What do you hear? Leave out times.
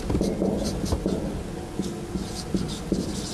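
Marker pen writing on a whiteboard: a run of short scratchy strokes as words are written.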